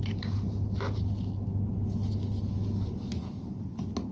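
Small clicks and scratchy plastic sounds as the cap of a plastic lotion bottle is twisted and worked open by hand, a few near the start and more about three to four seconds in. A low steady hum underneath stops about three seconds in.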